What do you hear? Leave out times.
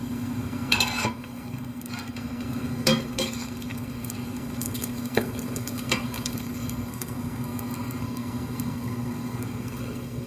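A metal spoon clinks and scrapes in a stainless steel pot as fried bacon bits are lifted out, a few sharp taps over a faint hum.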